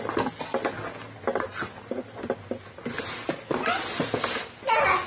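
Irregular soft knocks and taps of a hand mixer's beaters against a plastic mixing bowl of cake batter, with no steady motor sound.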